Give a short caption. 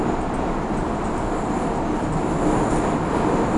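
81-556 NeVa metro train running through a tunnel, heard from inside the car: a steady rumble and rush of wheels on rails.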